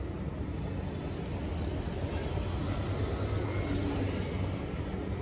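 Motorcycle running in traffic, heard from the rider's seat: a steady low rumble of engine and road noise.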